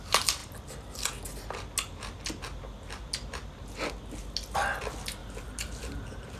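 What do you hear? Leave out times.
A person chewing a mouthful of pork intestine curry close to the microphone.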